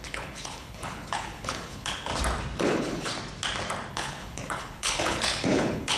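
Table tennis rally: the ball clicks sharply off the rackets and table in quick alternation, about three hits a second. There are a couple of heavier, louder impacts, one about halfway through and one near the end.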